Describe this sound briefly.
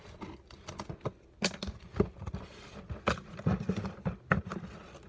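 Box cutter slitting the packing tape along the seam of a cardboard case: scattered clicks and scraping strokes.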